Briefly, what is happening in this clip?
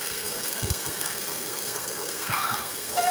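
Garden hose spray nozzle jetting water onto the soil of a potted plant: a steady rush of water.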